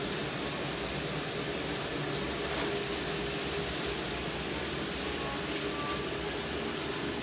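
Commercial conveyor dishwasher running, water spraying inside its wash chamber: a steady rushing hiss.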